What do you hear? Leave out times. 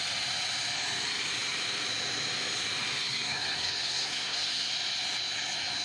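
Piper single-engine piston propeller plane droning as it flies low past the microphone.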